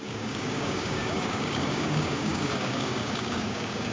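Model train running along the layout track, a diesel locomotive pulling freight cars: a steady hum of the motor and the wheels rolling on the rails.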